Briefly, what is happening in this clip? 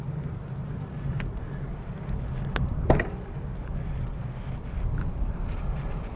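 Steady low rumble of wheels rolling on tarmac, with a few sharp clicks.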